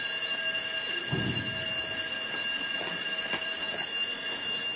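Electric school bell ringing steadily for about five seconds, a shrill multi-tone ring that starts and cuts off abruptly. A short low thump sounds about a second in.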